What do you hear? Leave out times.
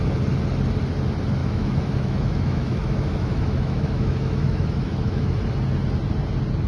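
XCMG XCT80 truck crane's diesel engine running steadily: a constant low drone with a fainter steady tone above it.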